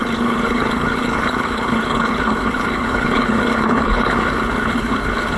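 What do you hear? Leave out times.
Yamaha Ténéré motorcycle engine running while riding an off-road track.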